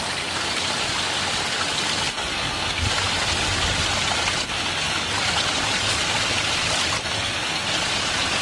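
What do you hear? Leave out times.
Water dripping and trickling down a seeping cliff face in many thin streams and drops, a steady splashing hiss like rain.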